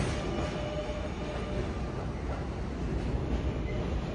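R188 subway train running through the station. Its wheels click sharply over rail joints at the start, then it settles into a steady, loud rumble.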